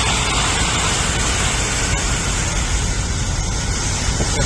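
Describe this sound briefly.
Steady rushing, rumbling outdoor noise of flooded city streets, with vehicle traffic moving through the water. It is strongest in the low end and has no distinct events.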